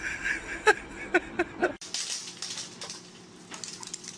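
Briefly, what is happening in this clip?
A dog barking and yelping in a quick run of short, sharp calls, after a quieter stretch with a few light taps.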